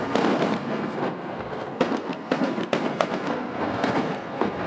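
Aerial fireworks shells bursting one after another, with many sharp reports and a crackle of popping stars between them.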